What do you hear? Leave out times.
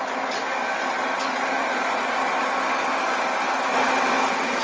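Large engine lathe running, its chuck spinning a metal workpiece: a steady machine hum with held tones.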